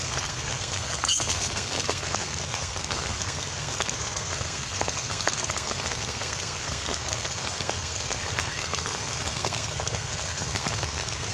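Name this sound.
rain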